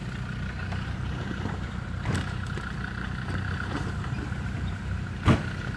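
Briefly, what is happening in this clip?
Land Rover Defender 90's engine running faintly at low revs in a steady drone as the 4x4 crawls down a steep rocky track. A few short sharp knocks break in.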